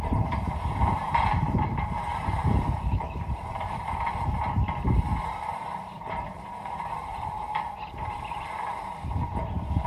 La Blanqueada Coronel Segui, Provincia de Buenos Aires, Argentina - Windmill, wind and birds
On a farm, on a very remote area of the Argentine Pampas. The windmill was turning though not working properly, that is why there is no sound of water coming out.
I thought it might be of some interest
6 July 2021